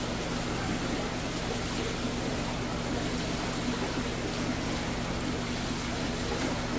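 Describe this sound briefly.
Steady hum and hiss of aquarium pumps and filters running in a fish room.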